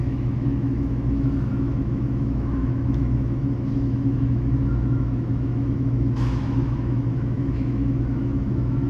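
Steady low machine hum, with a brief sharp click about six seconds in.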